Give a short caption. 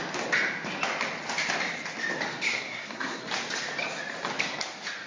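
Rapid, irregular thuds and taps of punches thrown with padded hockey gloves, landing on helmets and bodies as two people trade blows.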